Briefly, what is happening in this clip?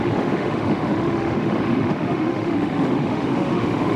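London Underground Piccadilly line 1973 Tube Stock train running past at speed.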